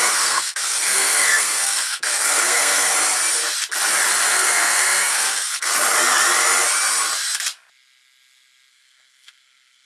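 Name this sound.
cordless drill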